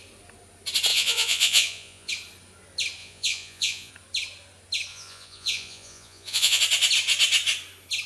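Bird calls: two harsh, rapid rattling chatters about a second long, about a second in and again near the end, with a string of short, high, downward-sliding chirps repeated every half second or so between them.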